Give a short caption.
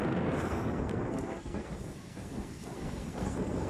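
Wind buffeting the microphone: a steady low rumbling noise with a few faint clicks.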